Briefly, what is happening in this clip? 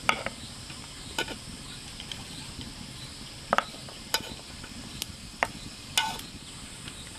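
Hard snail shells clicking against one another, the chopsticks and a wooden plate as cooked stuffed snails are picked out and laid down, a dozen or so sharp separate clicks over a steady hiss.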